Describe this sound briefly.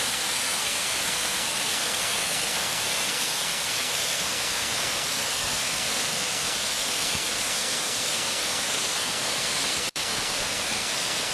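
Coopey Falls, a waterfall, rushing steadily as a loud, even hiss of falling water.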